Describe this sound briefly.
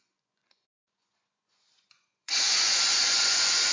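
Vintage electric hammer drill, converted to run on an 18V Milwaukee battery with a rewound armature and permanent-magnet field, running with no load.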